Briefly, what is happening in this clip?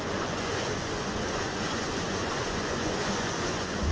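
Small waterfall cascading and splashing over rocks, heard up close as a steady, loud rush of water.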